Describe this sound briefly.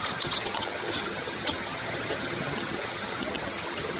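Steady rush of a stream.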